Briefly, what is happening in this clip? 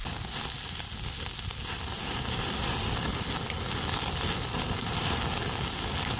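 Rabbit roasting on a wooden spit over a campfire: fat sizzling and wood crackling, a dense hiss with sharp pops.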